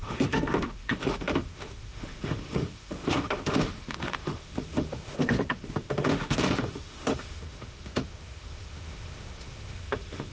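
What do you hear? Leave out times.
Irregular metallic clunks, knocks and rattles of a power window motor and regulator being handled and fitted inside a car door's hollow inner panel, coming in clusters with quieter pauses between.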